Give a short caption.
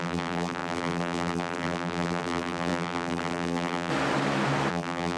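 Electric fan running steadily: an even rush of moving air with a low, unchanging hum beneath it.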